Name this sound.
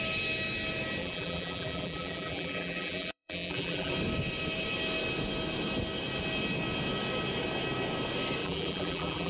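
jet engine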